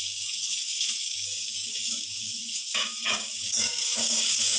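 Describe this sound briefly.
Chopped onions sizzling in a pan of hot oil, just added to a tempering of cumin seeds and dried red chillies: a steady hiss.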